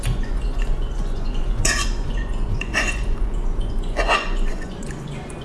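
A few light clinks of cutlery against a plate, about one and a half, two and a half and four seconds in.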